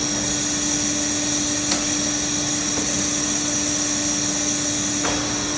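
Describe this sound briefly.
Nicolas Correa L30/58 CNC bed milling machine running during an automatic tool change: a steady hum with a constant low tone and a faint high whine, with a faint click now and then.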